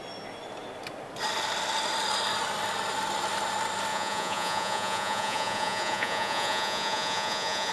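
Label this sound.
coffee grinder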